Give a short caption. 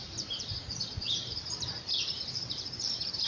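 Wild birds chirping in trees.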